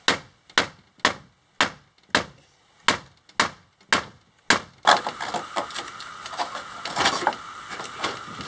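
A wooden stick knocking sharply against the edge of a fiberglass kayak mold to free the cured part: ten knocks about two a second, with a short break in the middle. After that come quieter, irregular knocks and scraping as the part's edge is worked loose.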